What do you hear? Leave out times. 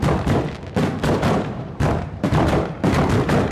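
Fireworks finale heard from the firing position: aerial shells launching and bursting in rapid, overlapping volleys, so dense that the bangs merge into one continuous din.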